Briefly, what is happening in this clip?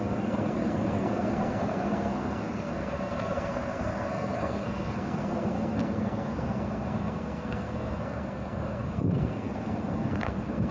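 2018 Chevrolet Tahoe's 6.2-liter V8 idling steadily, heard from above the open hood.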